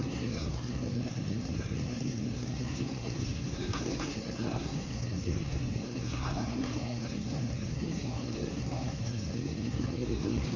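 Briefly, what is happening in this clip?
Restaurant ambience around a teppanyaki griddle cooking steak and chicken: a steady low rumble and hiss, with faint, indistinct chatter of diners in the background.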